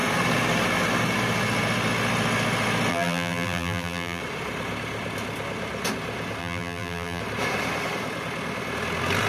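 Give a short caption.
Massey Ferguson 385 tractor's four-cylinder diesel engine running steadily as it hauls a loaded trolley through deep mud.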